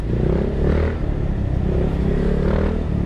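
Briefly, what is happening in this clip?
Single-cylinder GY6 125 cc four-stroke scooter engine, fitted with a 24 mm D-type carburettor and a pipe exhaust, pulling under throttle while riding. Its pitch rises and falls several times as the rider opens and eases the throttle.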